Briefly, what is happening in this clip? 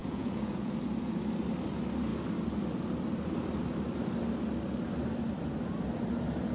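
A pack of Clone-class racing karts, each with a small single-cylinder four-stroke clone engine, running flat out on a dirt oval.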